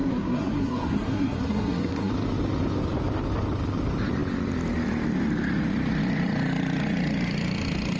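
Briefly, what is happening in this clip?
Racing kart engine running hard on track, its pitch rising and falling with the throttle through the corners.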